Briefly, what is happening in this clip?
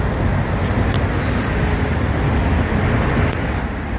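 Low, steady rumble of car engines and street traffic, with a few faint clicks.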